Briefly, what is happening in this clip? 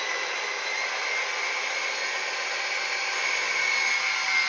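Class 57 diesel locomotive sounds played through the small speaker of a Bachmann model's sound decoder.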